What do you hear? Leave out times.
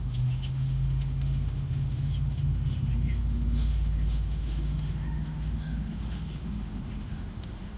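Hens clucking as they forage, over a crackle of many small ticks from dry leaves being scratched and pecked.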